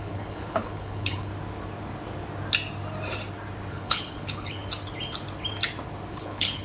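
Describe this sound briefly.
Chopsticks and a spoon clicking and scraping against a ceramic rice bowl while eating, in many short, irregular clicks.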